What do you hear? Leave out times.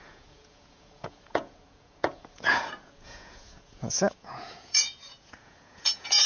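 Steel spanner knocking and clinking against the metal preload collar and locking ring of a Suzuki DR650's rear shock as they are tightened. A run of sharp metallic taps.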